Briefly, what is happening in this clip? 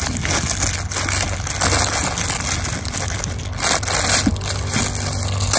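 Unboxing a toy.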